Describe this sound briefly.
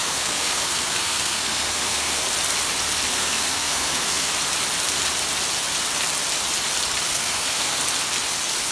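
Heavy rain falling steadily on a paved street and a shop awning, an even, dense hiss of drops with water running off the awning edge.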